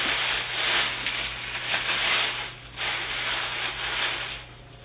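Tissue paper crinkling and rustling in surges as it is pulled open and crumpled by hand, fading out near the end.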